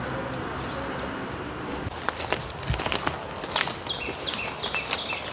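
Footsteps crunching on dry leaf litter and twigs, starting about two seconds in as sharp crackles. Over the last couple of seconds a bird calls in a fast series of short falling chirps.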